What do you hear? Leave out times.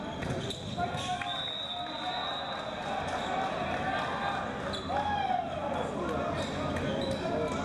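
Volleyball match in a large echoing gym: the ball is struck in sharp hits during a rally, over continuous shouting and calling from players and spectators.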